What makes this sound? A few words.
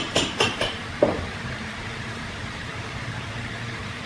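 knocking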